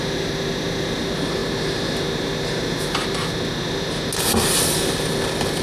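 A six-turn 30-gauge nichrome wire e-primer, coated in dried smokeless powder and acetone slurry, ignites on 24 volts. About four seconds in there is a sudden fizzing burst with a sharp snap, dying away within about a second, over a steady low hum.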